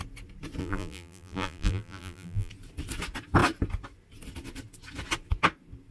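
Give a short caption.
Kitchen knife cutting raw chicken into pieces on a wooden cutting board: irregular sharp knocks of the blade against the board, with quieter handling of the meat in between.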